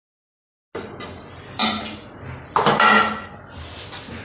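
Metal serving spoon clinking against a plate as rice pulao is served: two sharp clinks about a second apart, each ringing briefly.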